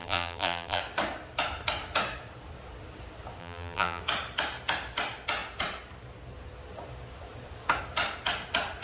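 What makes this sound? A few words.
hammer and chisel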